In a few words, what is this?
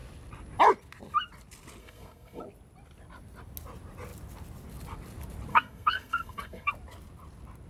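dog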